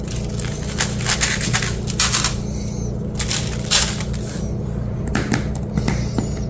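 Garlic salt shaken out of a shaker bottle: several short bursts of shaking in the first half, then a few light clicks.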